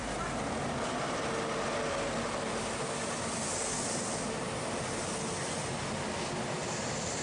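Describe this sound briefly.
InterCity 125 high-speed diesel train running through a station, its power car and coaches rumbling steadily past, with repeated hissing bursts.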